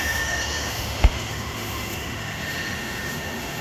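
Linear actuator motor of a dual-axis solar tracker running steadily as it drives the panel frame all the way out into its timed park position, with a single sharp knock about a second in.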